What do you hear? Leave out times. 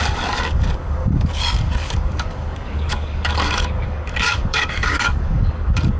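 Steel mason's trowel scraping excess wet concrete off the top of a concrete block wall around a freshly set anchor bolt.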